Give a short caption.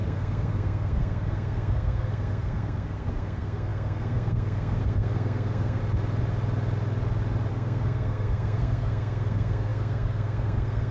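Honda NT1100's 1084 cc parallel-twin engine running at a steady cruise, its note holding level throughout, with short low thumps of wind buffeting the microphone.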